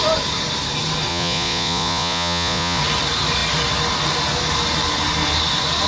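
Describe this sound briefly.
Large sawmill band saw running with a steady, even hiss and hum.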